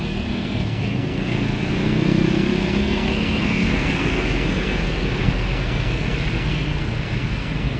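Oil sizzling and bubbling in a wok as battered pieces deep-fry, a steady hiss that swells a little in the middle, over a low steady rumble.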